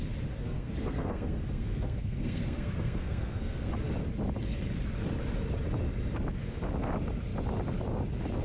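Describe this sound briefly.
Wind buffeting the microphone with steady tyre roar as a Trek Roscoe 9 mountain bike rolls fast down a dirt flow trail, with short rattles and knocks as it runs over bumps.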